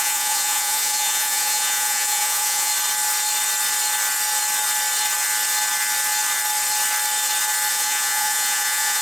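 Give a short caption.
Table saw with a Tenonizer TC 300 tenon cutter attachment running, the saw blade cutting a tenon on a turning log: a steady sawing rasp under a constant pitched whine.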